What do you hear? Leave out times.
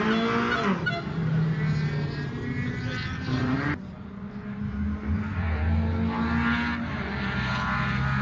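Lada rally car drifting on tarmac: the engine revs rise and fall again and again while the tyres squeal and skid.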